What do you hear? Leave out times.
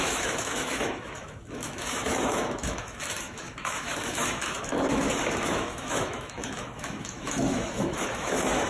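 Balloons being handled: rustling and rubbing of latex and foil balloons in irregular bursts as a twist tie is fastened among them.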